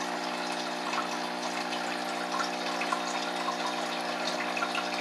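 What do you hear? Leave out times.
Water trickling and dripping steadily in a small fish tub, over a steady low hum.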